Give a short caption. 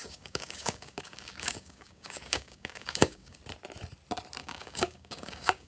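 Thin clear plastic blister tray crinkling and crackling as fingers pry and pull soft pink material out of its compartments.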